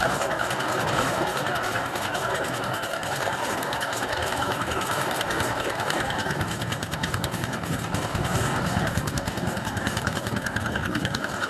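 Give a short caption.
Two-wheel walking tractor's single-cylinder diesel engine running steadily under load with a fast, even chug as its rotary tiller works through wet paddy mud.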